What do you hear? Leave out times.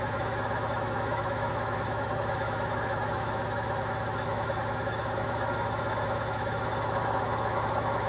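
Indesit front-loading washing machine on its spin cycle at full speed.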